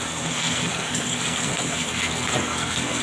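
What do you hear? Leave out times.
Steady rain falling, with scattered short sharp taps throughout and a low steady hum underneath.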